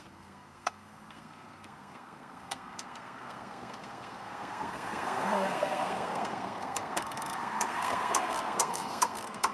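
Sharp clicks of a socket ratchet snugging down the carburetor float-bowl nut on a lawn mower engine. Over it, a rising rush of background noise swells up about halfway through and holds.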